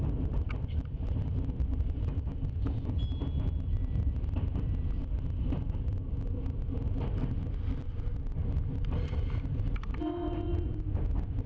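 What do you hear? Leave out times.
Electric commuter train heard from the driver's cab as it pulls away and runs along the track: a steady, loud rumble of wheels and motors.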